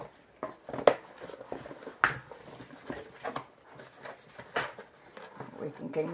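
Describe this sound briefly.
Cardboard shipping box being opened by hand: scattered clicks and rustles of cardboard flaps and packing.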